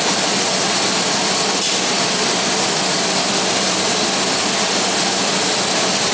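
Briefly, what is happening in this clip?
Steady roar of a glassblowing furnace and the workshop's extraction running, with a steady low hum and a faint high whine.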